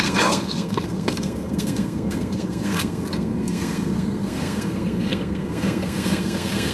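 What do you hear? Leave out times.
A fork stirring, scraping and tapping in a paper cup of cut fruit, and chewing, faint over a steady low hum inside a car.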